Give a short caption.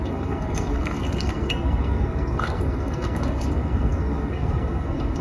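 Coffee dripping from a V60 pour-over dripper into the vessel below: scattered small drops and soft ticks at an irregular pace.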